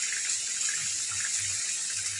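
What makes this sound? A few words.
simmering curry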